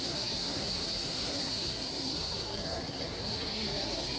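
Hot air balloon's propane burner firing in one long, steady burn.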